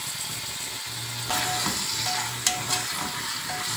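Pork ribs, onion and garlic sizzling in lard in an aluminium pressure cooker. About one and a half seconds in, a spoon starts stirring them, with a few knocks against the side of the pot.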